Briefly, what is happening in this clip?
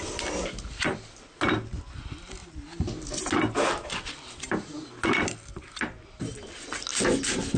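Chopping on wood.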